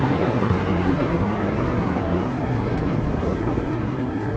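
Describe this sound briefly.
Road and tyre noise inside a Toyota Prius hybrid's cabin as it rolls downhill with the petrol engine shut off, using no fuel. The noise is steady and slowly fades as the car brakes and slows.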